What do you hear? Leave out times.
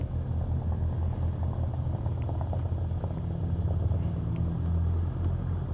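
De Havilland Tiger Moth's Gipsy Major four-cylinder engine running with a steady low drone as the biplane rolls along the runway.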